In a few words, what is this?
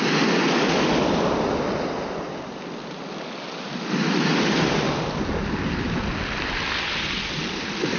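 waves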